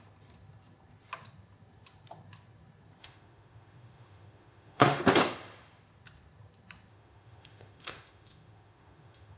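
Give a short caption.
Hand tools working on the brake line banjo bolts: scattered metallic clicks and clinks, with a few louder clanks.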